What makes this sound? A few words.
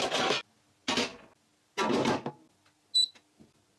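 kitchenware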